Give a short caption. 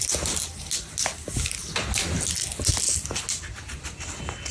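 Shoelace being flicked and dragged across a stone tile floor.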